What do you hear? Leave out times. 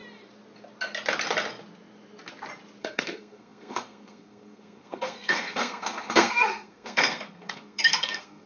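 Dishes and cutlery clattering and clinking in irregular bursts as they are handled and put away, with quiet gaps between.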